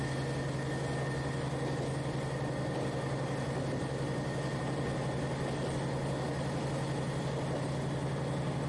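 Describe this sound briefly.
KiHa 40 diesel railcar's N-DMF13HZI six-cylinder diesel engine running at a steady speed, a constant low drone heard from inside the car.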